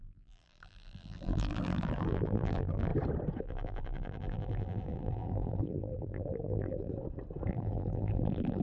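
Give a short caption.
Scuba diver breathing underwater through a regulator.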